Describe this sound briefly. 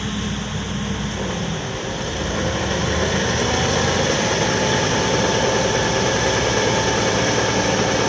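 Heavy tipper truck's diesel engine running.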